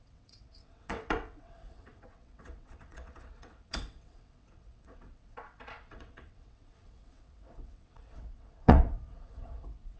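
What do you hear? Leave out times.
Steel parts of a dividing head being handled on a workbench: long bolts drawn out and set down, with scattered metallic clinks and knocks in between quiet gaps.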